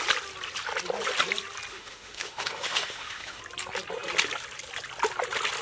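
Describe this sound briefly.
Water splashed repeatedly by hand over a root-covered elephant foot yam as it is scrubbed clean, with many quick irregular splashes and trickling water.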